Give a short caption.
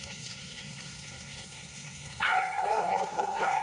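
Water from a hose pouring and splashing into a tank of water, a steady rushing noise with a low hum underneath.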